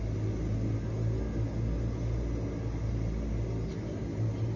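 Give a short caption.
De Havilland Canada Twin Otter seaplane's Pratt & Whitney PT6A turboprop engine and propeller droning steadily, heard from inside the cabin.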